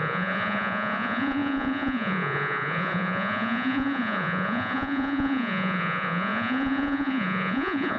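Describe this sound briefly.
FPV quadcopter's electric motors and propellers whining, heard from the camera on board.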